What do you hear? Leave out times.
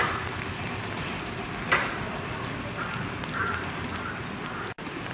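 Water poured off from a stainless steel pot onto the ground.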